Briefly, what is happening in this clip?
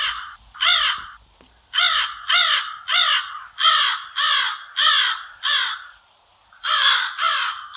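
Crow cawing over and over, in runs of several caws with short pauses between them.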